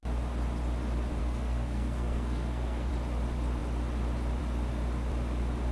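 Steady low electrical hum of reef-aquarium pumps running, with an even hiss over it. It starts abruptly a moment in, right after a brief click at the very start.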